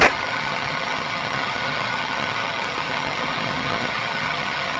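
Steady rush of air in the flight deck of an Airbus A319 in flight, even and unchanging, with one sharp click about a quarter second in.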